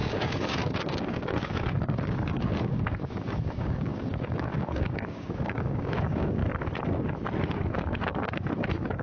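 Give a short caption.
Wind buffeting the microphone through an open car window while driving, over the car's road and engine noise.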